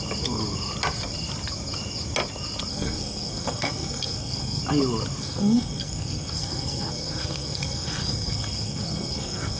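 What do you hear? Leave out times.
Crickets trilling steadily in a continuous chorus. Scattered sharp clicks and clinks of plates and spoons sound now and then, with a brief murmured word or two.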